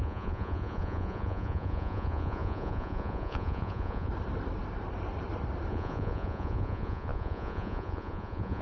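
Wind buffeting the microphone as a steady low rumble, over the wash of a ship's wake rippling in against the shoreline rocks. One short sharp click about three and a half seconds in.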